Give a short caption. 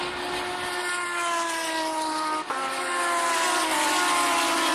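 Renault Mégane Trophy race car's 3.5-litre V6 running hard along the circuit, its engine note gliding slowly in pitch, with two sharp breaks.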